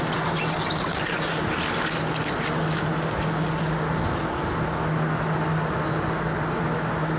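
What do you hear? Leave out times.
Steady low hum of lab equipment.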